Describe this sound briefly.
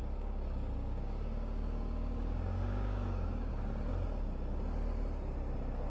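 BMW R1250 GS Rallye's boxer-twin engine under way at low town speed, a steady rumble whose note steps up and down as the bike speeds up and slows.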